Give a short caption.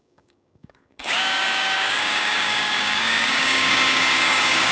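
DeWALT cordless drill boring holes through wall tile, in four runs with short pauses between them. The motor's whine steps up in pitch as it comes up to speed.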